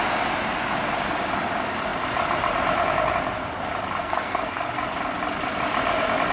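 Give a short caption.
Scania fire engine's diesel engine running with a steady rumble.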